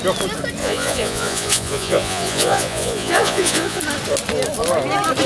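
Overlapping chatter of several people talking at once, with scattered sharp clicks.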